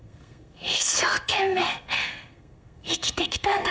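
A young woman's voice speaking softly, close to a whisper, in tearful film dialogue, with several short, quick catching breaths about three seconds in before she speaks again.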